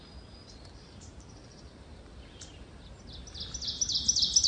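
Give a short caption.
Woodland songbirds singing: several short series of rapid high chirps and a buzzy trill over faint background hiss.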